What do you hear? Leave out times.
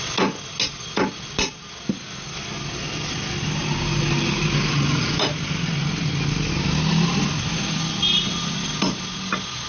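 Butcher's cleaver chopping goat head and legs.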